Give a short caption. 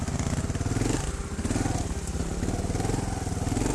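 Trial motorcycle engine revving up and down in repeated bursts under load while climbing a steep slope.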